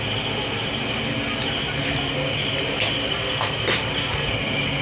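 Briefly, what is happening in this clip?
Crickets chirping at night in a steady, evenly pulsing high-pitched trill, faint, with a couple of soft ticks later on.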